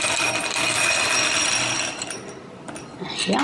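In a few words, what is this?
beans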